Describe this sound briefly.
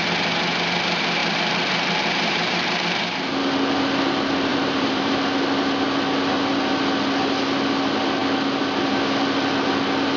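Vibratory deburring machine running, with springs churning in finishing media: a loud, steady hiss and rattle with a thin high whine.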